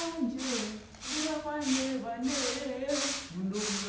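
Short straw hand broom sweeping paving stones in regular swishing strokes, about one and a half a second. A voice sings long held notes underneath the sweeping.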